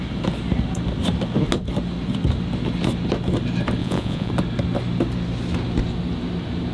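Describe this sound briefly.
Handling sounds of a plastic two-port Ethernet wall plate and its cables being pushed into place against the wall: irregular light taps, clicks and rubs over a steady low hum.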